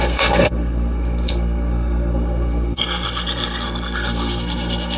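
A toothbrush scrubbing on teeth, starting about three seconds in; before it, a single sharp tap about half a second in over a low hum.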